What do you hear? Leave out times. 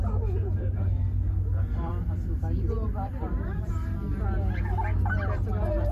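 Passengers talking indistinctly inside a moving cable car cabin, over a steady low rumble.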